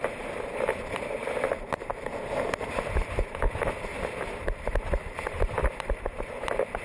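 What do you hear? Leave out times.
Wind buffeting an action camera's microphone on a moving road bike, swelling and easing, with dense crackling and rattling from road vibration coming through the camera mount.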